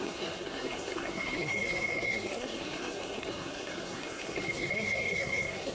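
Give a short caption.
Aquarium filter running with a steady hum and faint trickling water.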